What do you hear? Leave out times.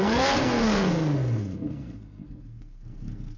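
Volkswagen 3.6-litre VR6 in a Mk1 Citi Golf idling steadily, with a series of throttle blips that rev it up and let it fall back.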